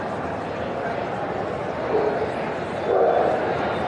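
A dog barks twice over the steady murmur of a large, busy show hall: a short bark about one and a half seconds in, then a louder one about a second later.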